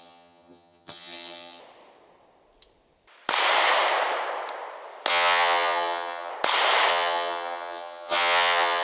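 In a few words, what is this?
pistol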